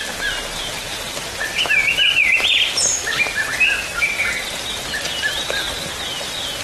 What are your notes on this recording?
Early morning. Light rain. various birds. EM172's on a Jecklin Disc to H2n.